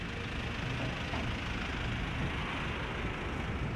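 Steady low rumble of motor vehicles running and moving, with a short car-horn toot cutting off at the very start.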